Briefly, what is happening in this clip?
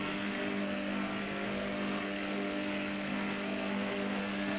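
A steady droning hum over a hiss. Its pitch and loudness do not change.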